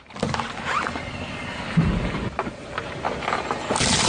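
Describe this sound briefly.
Car tyre crushing a plastic tub of wooden toothpicks.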